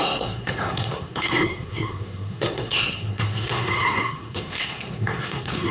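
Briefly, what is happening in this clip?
Metal spoon knocking and scraping against an aluminium pot as hard-boiled eggs are scooped out of boiling water onto a glass plate.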